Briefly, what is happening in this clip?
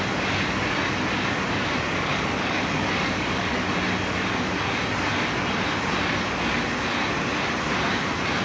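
Ship's engine-room machinery running: a loud, steady drone and hiss with a faint constant hum in it.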